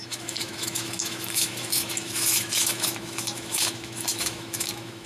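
Plastic blind-bag packaging of a Shopkins toy crinkling and crackling as it is opened by hand: a quick, irregular run of sharp crackles.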